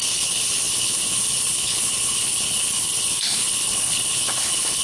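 Steady hiss of compressed air escaping from a slight leak at a fitting on the compressor's input joint, the tank still under pressure. A single sharp click about three and a half seconds in.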